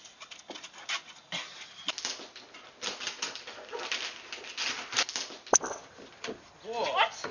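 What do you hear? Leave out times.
Gift-wrapping paper crackling and tearing as a wrapped box is gripped and wrestled with. A few separate knocks and rustles come first.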